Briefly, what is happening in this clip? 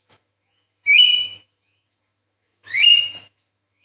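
Javan myna calling.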